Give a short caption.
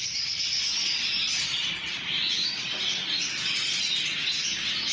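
A flock of caged budgerigars chattering continuously, a dense mass of high chirps with no pause.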